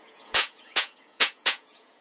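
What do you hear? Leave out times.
Gunshots at an indoor shooting range.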